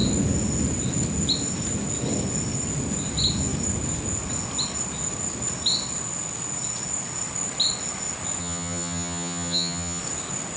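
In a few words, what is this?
thunder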